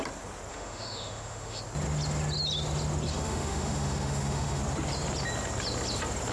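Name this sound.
insect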